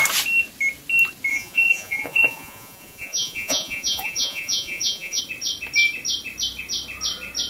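LG Fuzzy Logic top-loading washing machine control panel beeping as its buttons are pressed: about six short beeps alternating between two pitches, then after a short pause a steady run of about fifteen quick beeps, three to four a second.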